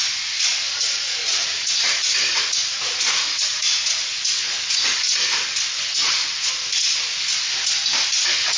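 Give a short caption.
Labeling and packing line machinery for plastic cream jars running.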